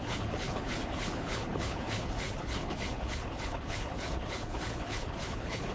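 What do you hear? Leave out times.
W class steam locomotive running steadily along the line: a continuous rumble and rush of running noise with a fast, even beat.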